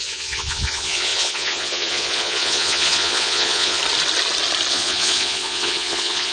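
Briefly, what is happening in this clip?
Barracuda pieces deep-frying in hot oil in an aluminium pot.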